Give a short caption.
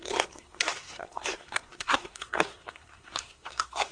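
A person biting off and chewing raw aloe vera leaf with its green skin on, many irregular crunches through the whole stretch.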